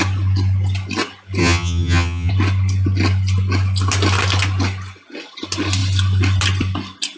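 A person chewing kettle-cooked potato crisps close to the microphone: an irregular run of small crunches and crackles over a low steady hum.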